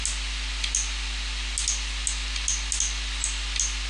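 About nine light, irregular clicks of a computer mouse as settings are adjusted, over a steady low electrical hum.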